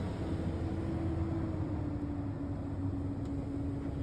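Excavator's diesel engine running steadily with a low rumble and a continuous whine that drops slightly in pitch.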